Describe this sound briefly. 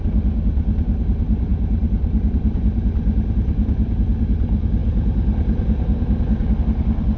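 A quad ATV's engine running steadily at a low, even pace, loud and close, with no revving.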